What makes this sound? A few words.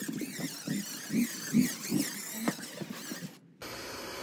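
drill brush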